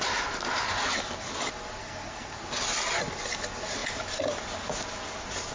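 Hands opening a cardboard box: faint rustling and scraping of the lid and packing, with a few light knocks about three and a half to four and a half seconds in.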